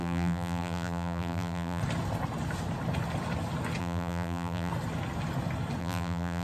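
Chicken and potatoes sizzling in a hot wok, stirred with a spatula that clicks and scrapes against the pan a few times.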